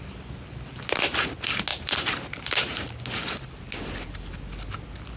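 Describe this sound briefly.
Glossy slime being stretched, squeezed and folded by hand.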